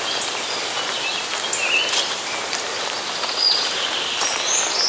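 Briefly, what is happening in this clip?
Songbirds singing in a forest: many short, high chirps and whistled notes, some repeated, over a steady background hiss, with a few faint clicks.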